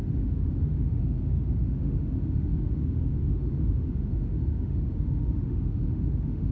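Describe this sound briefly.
Boeing 757-200 cabin noise on approach: a loud, steady rumble of the engines and rushing air heard from inside the cabin, with a faint steady hum above it.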